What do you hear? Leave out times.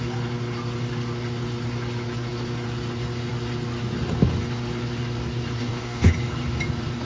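A steady low hum over a faint hiss.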